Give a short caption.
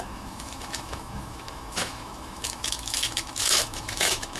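Foil trading-card packs of 2022 Topps Chrome Sapphire Formula 1 being torn open one after another.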